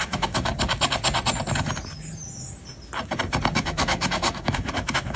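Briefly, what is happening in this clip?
A coin-shaped scratcher scraping the coating off an instant lottery scratch-off ticket in rapid back-and-forth strokes. It comes in four bursts with short pauses between them.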